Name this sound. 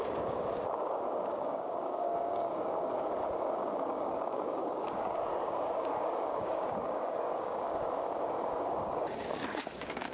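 skateboard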